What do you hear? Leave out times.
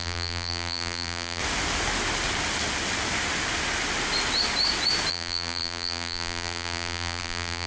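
Ducklings peeping in short rapid runs of high chirps, several runs spread through.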